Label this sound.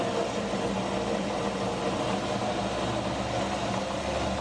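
spinning machine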